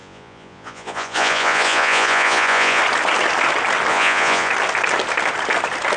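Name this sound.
applause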